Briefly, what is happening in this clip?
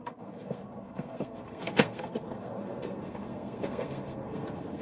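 Books being handled and set onto the shelves of a metal rolling book cart: about six sharp knocks and taps with softer shuffling between them, over a steady low hum.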